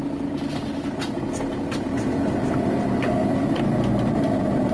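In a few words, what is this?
bus engine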